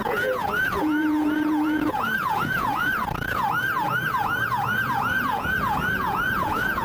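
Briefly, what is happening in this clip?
Police car siren in fast yelp mode.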